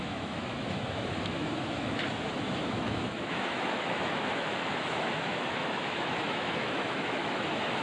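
Fast river rapids rushing over rocks, a steady, even wash of water; the sound shifts once, a little over a third of the way through, when it becomes brighter and less rumbly.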